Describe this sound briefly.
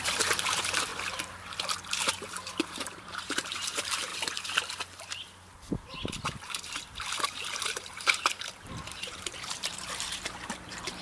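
Rough collie puppies pawing and wading in water in a plastic paddling pool: irregular splashing and trickling.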